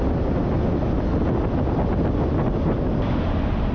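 Wind buffeting the microphone of a camera riding on a moving vehicle: a loud, steady rush of noise.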